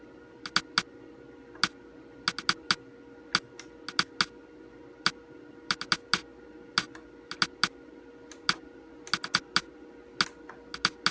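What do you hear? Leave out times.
Monitor front-panel menu buttons clicking, pressed again and again in quick pairs with short pauses, each press stepping the on-screen colour settings. A steady hum runs underneath.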